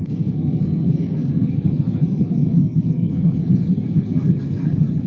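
Steady, loud rumble of an airliner's jet engines and airflow heard from inside the passenger cabin in flight.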